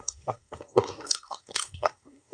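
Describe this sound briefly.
Close-miked chewing of a mouthful of mushroom rice bowl: a dense run of short wet clicking and crunching mouth sounds.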